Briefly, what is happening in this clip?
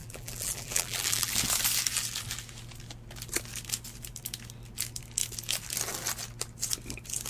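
Foil trading-card packs crinkling as they are handled and torn open by hand.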